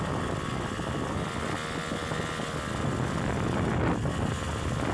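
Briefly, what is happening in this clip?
Motorcycle engine running while riding over a dirt track, with wind on the microphone.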